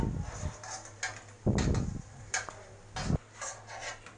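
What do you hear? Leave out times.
A metal spoon clinking and scraping against a kadhai and a steel plate as fried kofte are lifted out of the oil and set down. Many short clicks, with several dull thumps.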